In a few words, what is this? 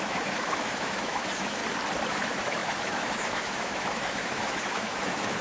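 paintbrush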